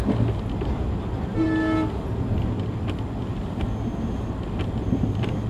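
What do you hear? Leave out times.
Passenger train running steadily, with the rumble of the coach and wheels heard through an open window.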